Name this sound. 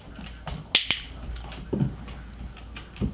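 clicker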